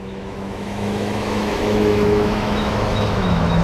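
A motor vehicle approaching, its engine hum and road noise growing steadily louder.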